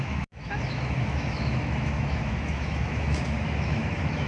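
Steady outdoor background noise with a low rumble. A few faint bird chirps come between about one and a half and three and a half seconds in. The sound cuts out completely for a moment just under half a second in.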